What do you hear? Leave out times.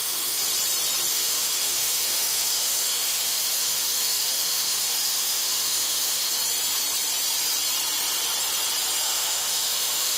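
Single-phase electric concrete cutter with a 12-inch diamond segment blade cutting through a 4-inch reinforced concrete slab.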